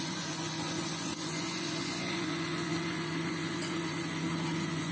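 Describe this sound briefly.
Electric countertop blender running steadily at full speed, a constant motor hum and whine as it blends chocolate milk and chocolate ice cream into a smooth drink.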